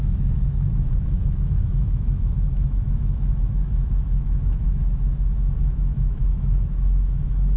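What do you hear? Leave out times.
Piper PA-31's twin piston engines running steadily at low power on the ground, heard from inside the cabin.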